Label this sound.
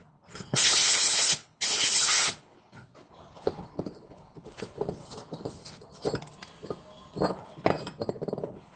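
air blow gun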